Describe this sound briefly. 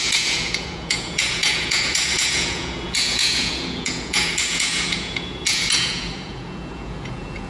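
Quick runs of sharp metal-on-metal tapping.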